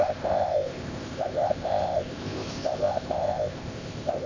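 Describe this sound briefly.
Spotted dove cooing over and over, short soft notes in groups of two or three with brief pauses between phrases.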